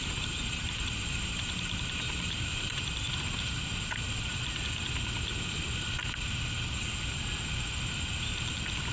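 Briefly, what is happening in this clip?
Steady outdoor background noise: a low rumble with a constant high hiss and a thin high tone over it, broken by a few scattered sharp clicks.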